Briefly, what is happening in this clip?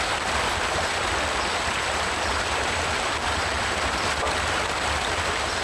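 Steady rushing noise of flowing river water, even and unbroken, with a low rumble underneath.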